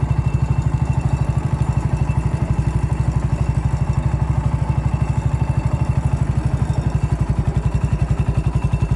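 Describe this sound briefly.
Massey Ferguson MF-14 garden tractor engine running steadily while the tractor is driven along, with a fast even pulsing that holds the same level throughout.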